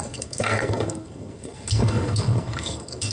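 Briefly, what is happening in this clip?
Water dripping and splashing in a few irregular bursts as wet handfuls of freshly washed green peas are lifted from their rinse water and dropped into a metal pot of dried maize kernels.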